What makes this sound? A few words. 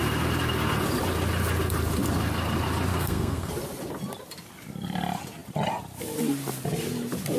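lion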